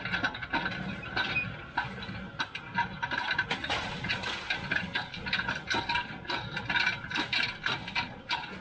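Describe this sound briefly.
John Deere 348 square baler with its #42 pan kicker running while baling hay: continuous metallic rattling and clanking over a steady machine whine.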